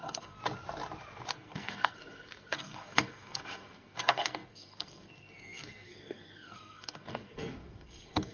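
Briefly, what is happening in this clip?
Irregular clicks, taps and scrapes of fingers and nails on the plastic memory-bay cover and case of an Asus 1015B netbook as the stuck cover is worked loose.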